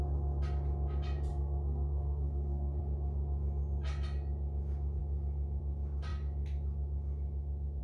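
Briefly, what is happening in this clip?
A large gong's long ring slowly dying away: a deep hum with a shimmer of higher tones that fade first.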